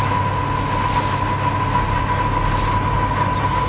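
ILVE built-in pizza oven running hot, its fans giving a steady low hum with a thin, constant high tone above it.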